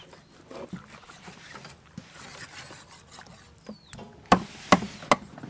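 Cleaver cutting raw beef on a wooden chopping block, with three sharp chops through the meat into the wood close together near the end.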